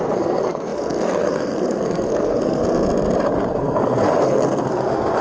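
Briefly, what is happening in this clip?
Skateboard wheels rolling over asphalt: a steady, gritty rumble with a few short knocks over bumps in the road.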